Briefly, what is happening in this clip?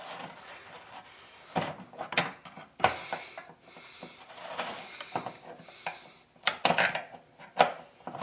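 Corroded lower heating element of an electric water heater being unscrewed from the tank: irregular scraping and grating of metal threads, with clicks of hand tools.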